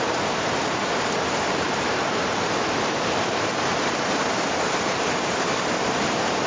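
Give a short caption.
Ocean surf washing in the shallows: a steady, even hiss of moving water.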